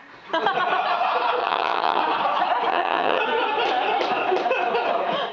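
Audience laughing, breaking out suddenly about half a second in, holding loud for about five seconds, then dying away near the end.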